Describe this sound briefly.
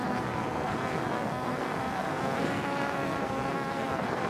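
Parrot Disco fixed-wing drone's electric motor and rear pusher propeller whining steadily in flight, its pitch drifting gently up and down, over a steady rushing noise.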